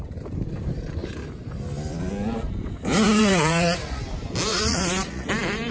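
Dirt bike engine revving up and down in quick throttle blips. A loud rush of noise comes about three seconds in, as the bike goes down in the dirt, and another shorter one about four and a half seconds in.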